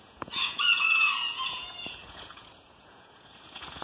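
A rooster crowing once, a single pitched call of about a second and a half, just after a short click.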